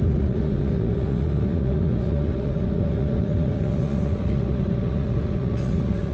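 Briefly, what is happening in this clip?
Interior running noise of a DB class 425 electric multiple unit travelling at speed.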